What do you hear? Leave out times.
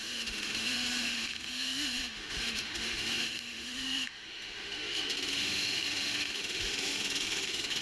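Dirt bike engine revving up and down as it is ridden, the pitch rising and falling with the throttle.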